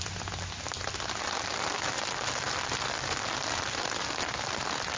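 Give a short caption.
Steady rain falling on open water: a dense, even hiss of countless small drops striking the surface.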